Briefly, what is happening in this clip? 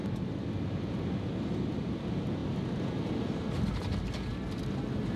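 Jet airliner noise: the steady rumble of the cabin.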